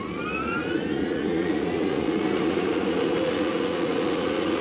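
Toyota GTV's two-shaft gas turbine engine starting up. A rising whine spools up over a rush of air and levels off into a steady high whine about three seconds in.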